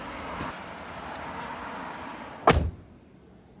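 A steady outdoor hiss through an open car door, then a single loud thump as the car door is shut, about two and a half seconds in; after it, the closed cabin is much quieter.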